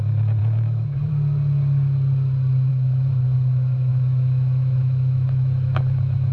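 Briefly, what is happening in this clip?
Kawasaki Ninja 500R's parallel-twin engine running at a steady throttle while riding.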